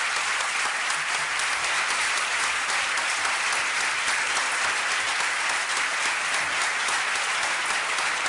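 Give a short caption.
Audience clapping in a long, steady round of applause.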